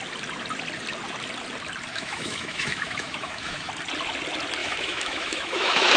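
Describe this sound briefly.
A small forest stream running over rocks, a steady rush of water.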